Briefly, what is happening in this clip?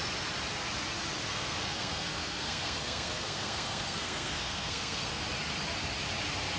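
Steady rushing of the Rain Vortex, a giant indoor waterfall, heard as an even wash of noise.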